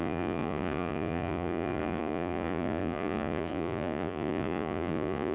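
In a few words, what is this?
electric train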